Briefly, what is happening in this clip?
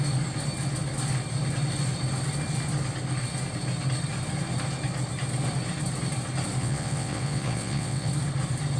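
Portable drum concrete mixer (molen) running with a steady, unbroken low drone.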